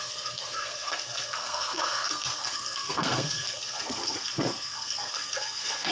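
Chopped duck meat sizzling in a wok, a steady hiss, with two sharp knocks a little over a second apart midway.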